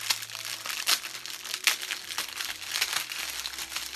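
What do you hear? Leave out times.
Clear plastic bag crinkling and crackling as it is pulled open and handled, with many sharp crackles.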